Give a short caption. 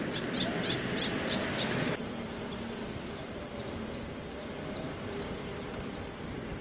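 A car driving slowly, its steady road and engine noise underneath, with a bird chirping repeatedly in short high notes.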